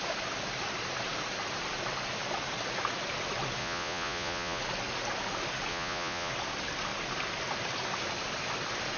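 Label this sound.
waterfall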